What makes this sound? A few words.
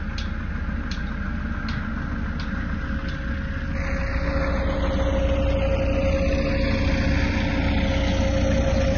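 road roller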